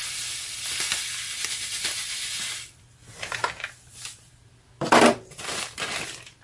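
Himalayan pink salt pouring from a plastic bag into a plastic measuring cup: a steady, grainy hiss that stops suddenly about two and a half seconds in. Softer rustles follow, then a brief loud crackle about five seconds in as the salt bag is handled.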